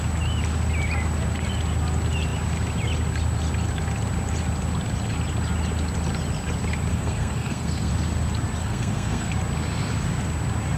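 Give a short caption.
Shallow creek water trickling and running steadily over rocks, with a low steady hum underneath.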